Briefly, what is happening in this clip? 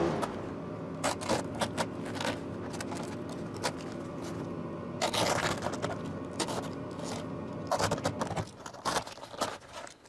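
Utility knife slicing through plastic house wrap on a model wall, with crinkling, scraping and sharp ticks as the loose sheet is cut and pulled away.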